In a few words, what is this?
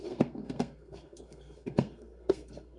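plastic container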